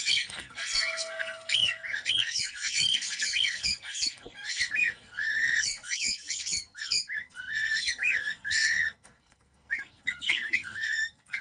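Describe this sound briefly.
Cockatiels chirping in rapid, near-continuous runs of short shrill notes.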